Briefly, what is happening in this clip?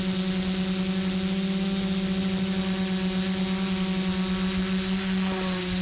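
Multicopter's electric motors and propellers running steadily, a loud buzzing hum with a high whine, recorded on board the craft in flight.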